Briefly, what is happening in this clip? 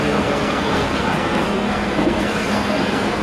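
Train rolling slowly along the rails while leaving a station: a steady rumble with a constant low hum and a few faint clacks and squeaks from wheels and couplings.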